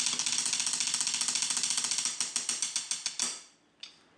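Drum roll played with a pair of drumsticks on a closed aluminum soft-plastic lure injection mold: fast metallic strikes over a faint ringing tone, slowing and ending with a last hit about three and a half seconds in.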